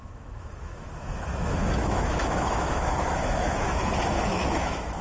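Electric multiple unit passing close at speed: the rush and rumble of wheels on rail builds about one and a half seconds in, stays loud for about three seconds with a few sharp clicks, then dies away as the train recedes.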